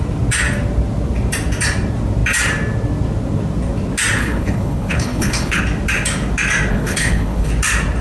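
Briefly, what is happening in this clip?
Underwood manual typewriter keys striking the paper.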